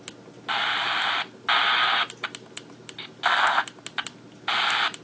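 Grundig E Traveller VII portable radio's small speaker giving four bursts of static hiss, each about half a second, with sharp clicks of its push buttons in between as it is tuned.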